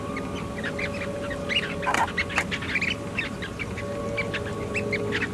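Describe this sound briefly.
A flock of short-billed dowitchers calling: many short, high notes in quick, irregular succession, over a steady faint hum.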